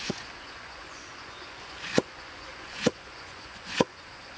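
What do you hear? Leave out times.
A knife chopping vegetables on a wooden cutting board.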